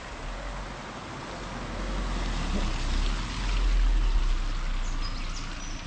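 A car passing close on a wet road: tyre hiss and engine rumble swell to a peak about three and a half seconds in, then fade, over the rush of a stream. Birds chirp near the end.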